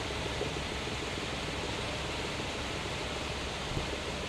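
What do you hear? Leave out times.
Helicopter cabin noise heard from the front passenger seat.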